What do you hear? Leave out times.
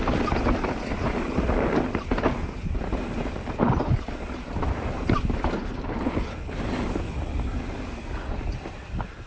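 Mountain bike ridden fast down a rough dirt trail: steady tyre rumble with a constant clatter of knocks and rattles as the bike hits bumps, and wind rushing over the camera microphone.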